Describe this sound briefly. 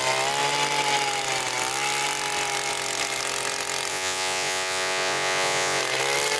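Takyo TK-2P earth auger's 52 cc single-cylinder two-stroke engine running under load as a 15 cm bit bores into hard, stony ground, its pitch wavering as the bit bites.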